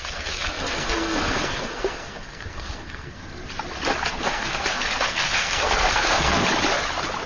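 Water splashing and trickling, with scattered short clicks and knocks.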